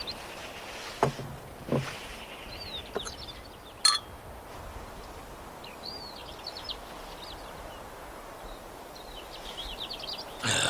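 Outdoor garden ambience with small birds chirping on and off throughout, and a few short knocks, the loudest about a second and a half and one and a half seconds in. A louder, brief sound comes in near the end.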